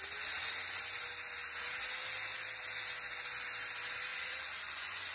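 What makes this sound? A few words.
angle grinder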